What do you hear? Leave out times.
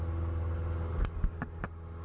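Cessna 172 Skyhawk's piston engine and propeller droning steadily inside the cabin at climb power just after takeoff.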